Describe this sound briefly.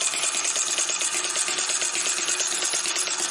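M17-B micro model engine, a single-cylinder spark-ignition engine with brass flywheels, running fast with a rapid, even firing rattle.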